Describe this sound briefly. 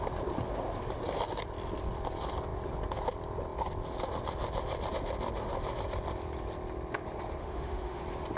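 An engine running steadily at an even pitch, over a low rumble, with a few light clicks.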